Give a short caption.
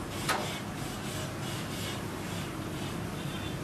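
Beef patties and a griddle of mushrooms sizzling steadily on a commercial gas grill, with a metal spatula scraping and clinking against the grill grates a few times.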